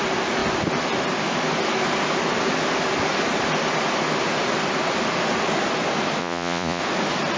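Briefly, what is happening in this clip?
Heavy, storm-driven surf breaking along the shore, heard as a steady, even rush of noise with no single waves standing out.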